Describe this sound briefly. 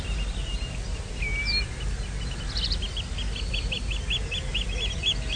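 Estuary salt-marsh ambience.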